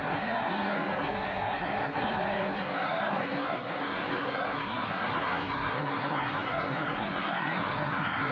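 Massey Ferguson 375 tractor's diesel engine running loud and steady under heavy load, straining to move a fully loaded sugarcane trolley while the rear wheel spins and digs into the soft field soil. The engine eases off slightly near the end.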